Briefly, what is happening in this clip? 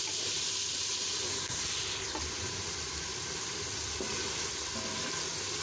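Chicken pieces sizzling in hot oil with fried onions and garlic-ginger paste in a metal pan, stirred with a wooden spatula. The spatula scrapes and taps lightly against the pan now and then. The chicken is being browned, cooked until it turns white.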